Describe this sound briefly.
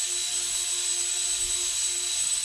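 Twin electric ducted fans on the hub of a scratch-built balsa tip-jet helicopter, running at speed and spinning the rotor: a steady high whine that steps up in pitch a few times. The rotor turns slower than intended, which the builder takes as a sign the fans need spacing further out for more torque.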